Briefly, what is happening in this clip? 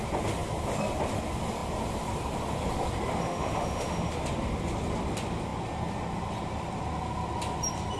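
SMRT C151 train heard from inside the carriage as it runs, with a steady high motor whine over the rumble of the wheels. In the later part the whine falls in pitch and several tones sound together.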